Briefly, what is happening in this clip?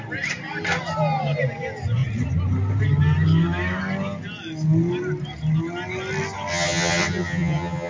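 Demolition derby car engines running and revving in the arena, under a constant layer of crowd voices.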